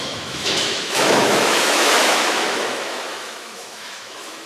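A dog hitting the water in a dock-diving pool: a loud splash a little over a second in, the splashing and sloshing fading away over the next two seconds.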